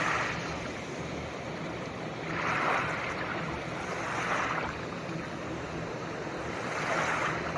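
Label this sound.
ocean waves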